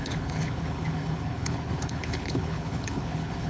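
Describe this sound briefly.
Scattered light metallic clicks and scrapes of a screwdriver tightening a hose clamp on a fuel filter line, over a steady low hum.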